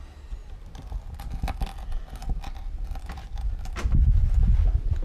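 Irregular clicks, rattles and rustles of pork being kneaded by hand with salted onion in a bowl for shashlik marinade. About four seconds in, a louder low rumble joins them.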